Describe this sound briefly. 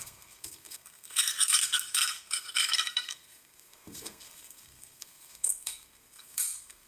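Steel parts of a rusted Kar98k rifle action being knocked, tapped and clinked during disassembly.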